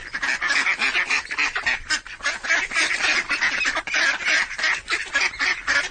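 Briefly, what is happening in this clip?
Ducks quacking.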